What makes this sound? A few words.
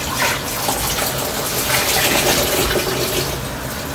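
water pouring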